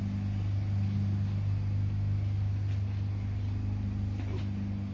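Steady low hum of running engine-room machinery: a deep, even drone with a fainter higher hum above it, and a few faint ticks near the end.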